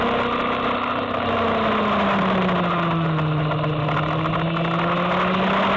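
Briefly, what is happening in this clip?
Go-kart engine heard from on board while lapping.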